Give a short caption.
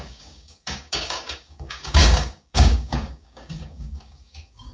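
Irregular knocks, clunks and rattles of a three-bulb vanity light fixture being handled and fitted against the wall, in clusters with short silent gaps.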